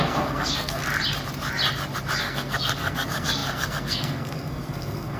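Dried coriander seeds being crushed by rubbing the palms together over a steel bowl: a rhythmic dry rasping, about two strokes a second.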